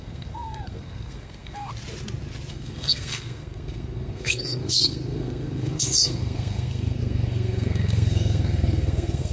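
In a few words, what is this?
monkey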